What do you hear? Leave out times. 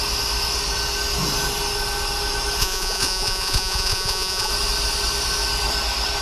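Steady mechanical whirring hum over a constant low rumble, unchanging throughout.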